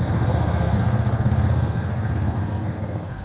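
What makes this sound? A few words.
engine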